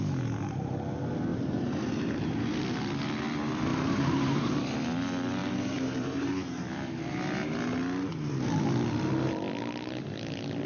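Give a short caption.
Several supermoto racing motorcycles running hard on track, engines repeatedly revving up through the gears and dropping back as the bikes brake for corners, with more than one bike heard at once as they pass.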